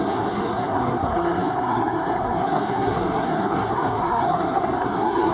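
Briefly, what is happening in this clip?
Mil Mi-8/Mi-17-family twin-turbine military helicopter hovering low: a loud, steady mix of turbine engine and rotor noise.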